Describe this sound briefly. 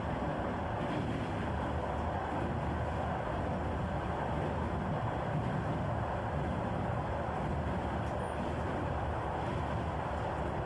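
Steady, unchanging noise of a train in motion, heard from aboard.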